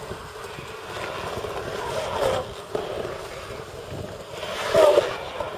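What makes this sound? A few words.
skateboard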